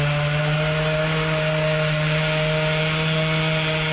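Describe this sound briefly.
Chainsaw running at high speed with a steady buzzing engine note.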